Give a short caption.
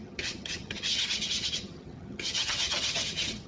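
A small stiff-bristled brush scrubbing a wet plastic wide-tooth comb in quick back-and-forth strokes, the bristles scratching across the teeth, with a few short pauses.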